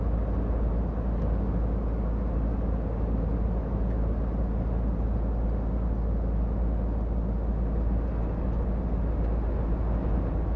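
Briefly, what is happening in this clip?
Scania R450 truck's 13-litre straight-six diesel running at highway speed under load, heard from inside the cab as a steady low drone over tyre and road noise.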